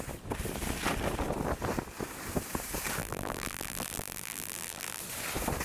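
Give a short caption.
Heavy wind buffeting the microphone of a camera carried at speed down a ski slope, a continuous rushing roar, with the irregular scraping and chatter of skis carving over hard-packed snow.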